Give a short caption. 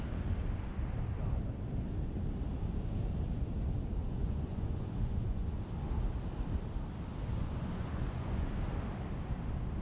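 Ocean surf breaking and washing in around the feet, a steady rush that swells with each incoming wave, with heavy wind rumble on the microphone.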